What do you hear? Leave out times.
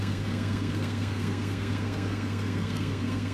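Steady cooking noise from a wok of fried kway teow on the stove: an even rushing sound over a constant low hum.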